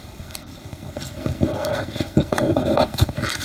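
A sheet of magazine paper being folded and pressed down on a wooden tabletop, rustling and crinkling with several sharp clicks. It starts about a second in, and the loudest click comes near the three-second mark.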